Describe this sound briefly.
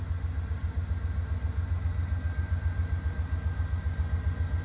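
Diesel locomotive engine running with a steady, fast-pulsing low rumble as the train passes.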